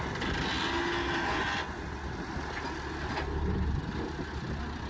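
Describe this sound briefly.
JCB 3CX backhoe loader's diesel engine running steadily as the machine works and drives its loaded front bucket to the dump truck.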